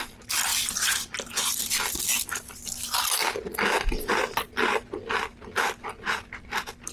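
A person chewing thick potato chips: a quick, uneven run of crisp crunches, with one louder crunch about three seconds in.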